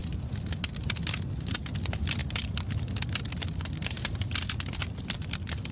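A large burning pyre crackling: dense, irregular snaps and crackles over a steady low rumble.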